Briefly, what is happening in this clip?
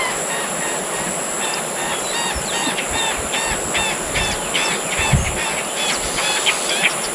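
Evening insect chorus in a steady high-pitched drone, with several birds calling over it.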